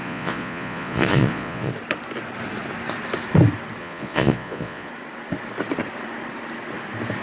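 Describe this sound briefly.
A plastic mixing cup and other items handled on a wooden workbench: a few sharp knocks and clatters.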